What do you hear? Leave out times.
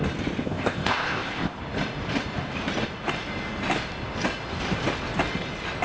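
A ТЭМ18ДМ diesel shunting locomotive runs past hauling a passenger train.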